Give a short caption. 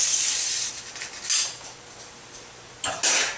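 Wet film strip being pulled off its developing reel, a steady sliding hiss with faint clicks.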